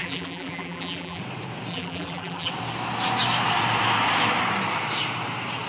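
Birds chirping in short high calls, while a pickup truck drives past on the street: its tyre and engine noise swells about three seconds in, then fades.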